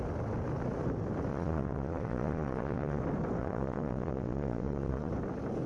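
Steady rush of wind buffeting the microphone on a moving motorbike, with the ride's road and engine noise blended underneath.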